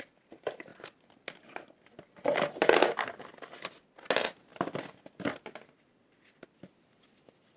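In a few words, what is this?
cardboard packaging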